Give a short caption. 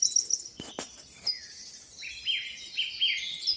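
Songbirds singing: several overlapping phrases of quick, high, repeated notes and trills, loudest in spells with quieter gaps between.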